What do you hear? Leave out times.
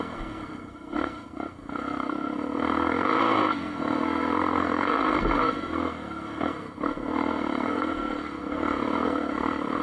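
Onboard sound of a 250 cc single-cylinder four-stroke enduro motorcycle riding a rocky forest trail. The engine rises and falls with the throttle and drops off briefly several times, with rattles and a few sharp knocks from the bike over the rough ground.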